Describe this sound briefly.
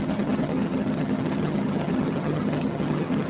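Aerial fireworks display in a dense, continuous barrage.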